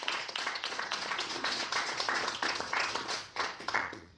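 Small group applauding, with one pair of hands clapping close by. The clapping dies away about four seconds in.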